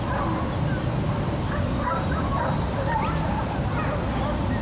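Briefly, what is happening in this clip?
Steady low rumble of wind on the microphone in an open field.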